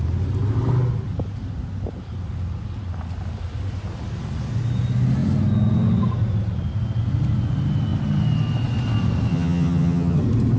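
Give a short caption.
A convoy of big-engined American cars and pickups, among them a Jeep Grand Cherokee Trackhawk, a Dodge Challenger and Dodge Ram trucks, rolling past one after another at low speed with their exhausts rumbling.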